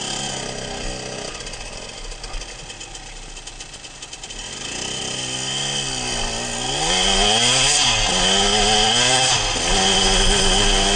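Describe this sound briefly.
Dirt bike engine being ridden over gravel, its pitch rising and falling as the throttle is opened and closed, through a helmet-mounted microphone.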